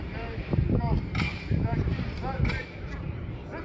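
Distant shouted voices of players and coaches on an open practice field, with two sharp impacts, one about one and a half seconds in and one near three seconds in.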